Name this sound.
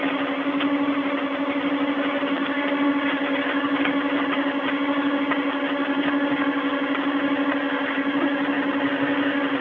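radio channel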